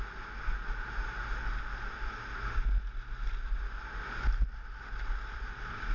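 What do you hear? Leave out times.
Wind buffeting a helmet-mounted action camera's microphone at downhill speed, with the hiss of skis carving on hard-packed snow swelling and fading through the turns.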